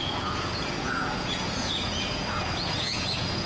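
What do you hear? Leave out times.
Birds chirping and calling: many short, quick chirps and pitch sweeps come and go irregularly, over a thin steady high tone.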